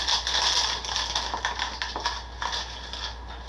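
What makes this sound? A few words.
plastic wrapper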